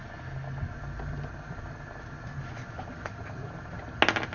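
Plastic bottle and screw cap handled in the hands, with a quick cluster of sharp plastic clicks near the end, over a faint low steady hum.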